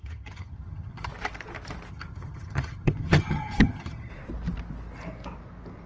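Paper being handled and laid flat on a wooden lectern: crinkling and small knocks, picked up close by a microphone standing on the lectern. A few louder thuds come a little past halfway.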